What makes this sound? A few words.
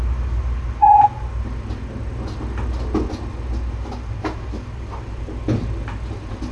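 room noise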